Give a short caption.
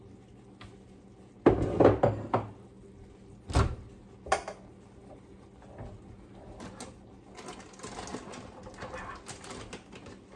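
Kitchen clatter of someone moving about.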